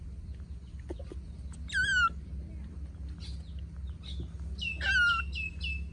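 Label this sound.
monkey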